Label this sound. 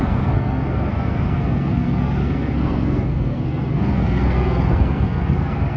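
school bus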